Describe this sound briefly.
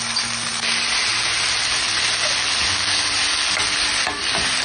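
Minced meat and sliced vegetables sizzling in a frying pan while being stirred with a spatula.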